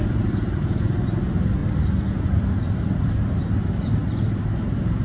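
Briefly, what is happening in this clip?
Low, steady rumble of street traffic.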